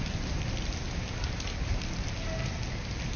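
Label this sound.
rain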